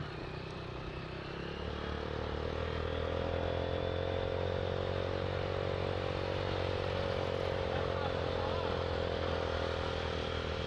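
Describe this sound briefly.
Small street motorcycle running as it is ridden, its engine note rising and falling with the throttle.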